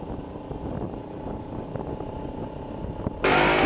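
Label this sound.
motorcycle engine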